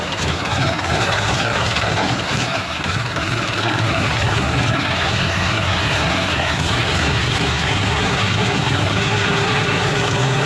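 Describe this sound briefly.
John Deere tractor's diesel engine pulling a trailer loaded with soil through loose ground.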